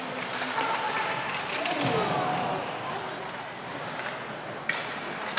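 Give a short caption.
Ice hockey rink sound.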